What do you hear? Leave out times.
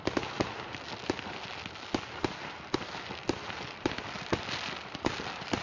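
Fireworks display: aerial shells and firecrackers bursting in rapid, irregular sharp bangs over a continuous din.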